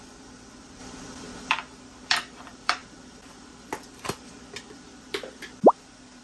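Plastic snap-on lid of a spread tub being gripped and prised off: a run of sharp plastic clicks and snaps, then a short squeak rising quickly in pitch near the end, the loudest sound.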